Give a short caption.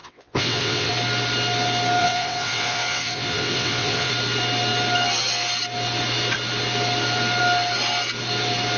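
Table saw running with its blade set low, cutting shallow grooves into pieces of ipe hardwood pushed across it with a push block.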